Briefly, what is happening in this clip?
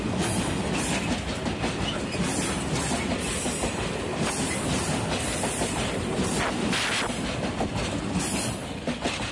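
Empty stake flat wagons of a freight train rolling past, wheels clicking over the rail joints with irregular clanks and screeches.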